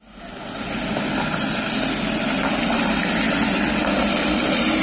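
A light truck's engine running as it climbs a muddy dirt track, fading in just after the start and growing slowly louder as it approaches.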